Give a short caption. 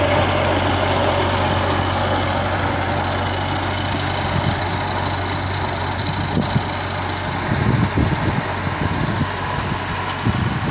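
MTZ-50 tractor's four-cylinder diesel running steadily while it mows with a KSF-2.1 drum mower and drives past.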